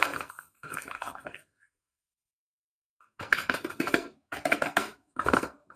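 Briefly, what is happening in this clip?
A shrink-wrapped cardboard soap box being turned and rubbed in nitrile-gloved hands: about seven bursts of rustling and crinkling.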